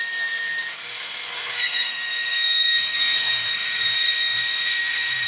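Router spindle of a homemade CNC machine running with a steady high whine as its bit carves letters into a scrap board, with a hiss of cutting over it. The pitch steps slightly about half a second in and again about one and a half seconds in.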